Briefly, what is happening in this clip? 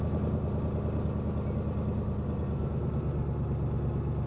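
2004 Hummer H2's 6.0-litre V8 cold-starting through Flowtech Red Hots glasspack mufflers.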